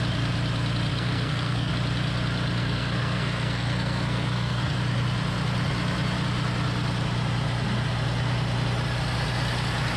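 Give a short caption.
1955 Jaguar XK140's 3.4-litre twin-cam straight-six idling steadily at a fast idle after a cold start. The revs are held up by the auxiliary starting carburettor, which stays switched on while the engine is cold.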